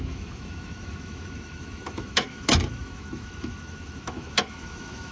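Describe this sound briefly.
Hood of a Chevrolet pickup truck being lowered and pressed down by hand, giving a series of sharp knocks.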